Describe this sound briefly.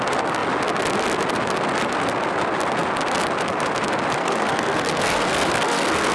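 Loud, steady rush of wind buffeting the microphone through the open window of a moving road vehicle, with crackling gusts, over the vehicle's running and road noise.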